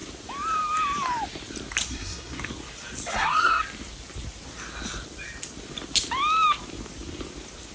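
Newborn kittens mewing faintly while nursing: three short, high, thin mews, each rising and falling in pitch, spread a few seconds apart, over faint rustling of the litter.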